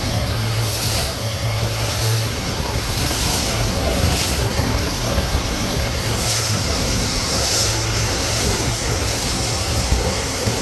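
Motorboat engine running with a steady low hum at speed, under wind buffeting the microphone and the rush of water past the hull.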